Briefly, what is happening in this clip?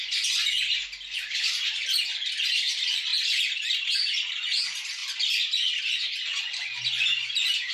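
Budgerigars warbling and calling without a break: a dense, rapid, high-pitched chatter with squawks mixed in.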